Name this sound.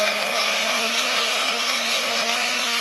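electric motor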